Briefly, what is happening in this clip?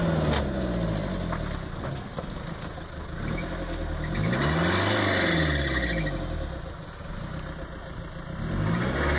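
Land Rover Defender engine revving up and down over and over, its pitch rising and falling in repeated swells.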